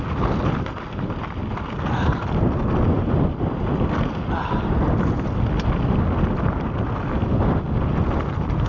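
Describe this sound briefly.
Mountain bike descending fast on a rocky dirt trail: steady wind noise on the microphone over the tyres crunching through gravel and the bike clattering over small rocks.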